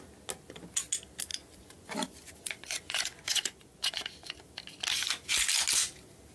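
Small metal and polymer clicks and clacks of a Glock 19 pistol being reassembled by hand: the recoil spring assembly seated in the slide, then the slide fitted back onto the frame, with a few louder clacks a little past halfway and again near the end.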